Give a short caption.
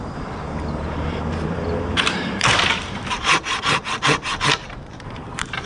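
Dry, dead maple wood rasping and cracking as limbs are worked in the tree.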